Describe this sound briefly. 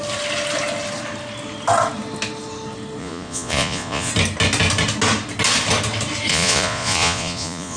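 Boiled eggs being knocked against a stainless steel colander to crack their shells.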